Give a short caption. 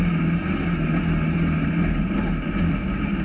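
Dune buggy engine running hard across sand, its pitch rising and falling as the throttle changes, over a steady low rumble of wind and tyres.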